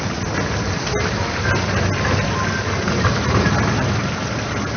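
Chicken pieces deep-frying in hot oil in a large kadai, a steady sizzle as a perforated skimmer stirs them, with a steady low rumble underneath.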